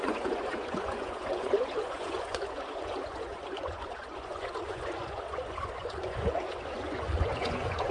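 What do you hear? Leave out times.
River water running and gurgling steadily.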